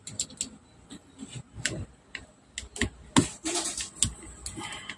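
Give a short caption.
Small screwdriver working screws out of the plastic base of a Bose SoundLink Revolve+ speaker: faint, irregular clicks and ticks of the bit, screws and plastic housing.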